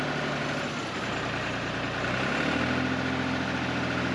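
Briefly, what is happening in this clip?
John Deere 350B crawler dozer engine running.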